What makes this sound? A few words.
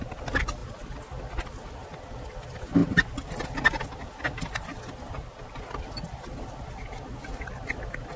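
cable handling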